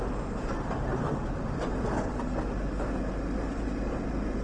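BMW G 310 RR single-cylinder motorcycle riding over a rough, broken road, its engine running steadily under a constant clatter of jolts and rattles.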